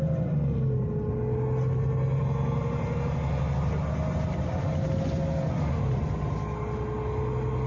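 Solaris Urbino 12 III CNG bus's Iveco Cursor 8 gas engine heard from inside the rear cabin, pulling under acceleration. Its note rises steadily and drops twice, about half a second in and about five and a half seconds in, as the Voith automatic gearbox shifts up.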